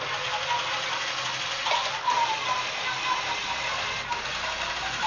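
A battery-powered toy train's small electric motor and plastic gears running steadily. The mother puts it down to the batteries running low.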